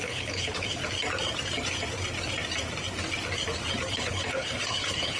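Wire whisk beating egg yolks in a glass bowl, a steady stream of quick light clicks as the whisk hits the glass. The yolks are being tempered, whisked without pause while hot milk is drizzled in so they don't scramble.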